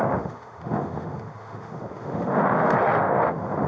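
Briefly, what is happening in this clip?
Police radio traffic: garbled, crackly voice transmissions in bursts.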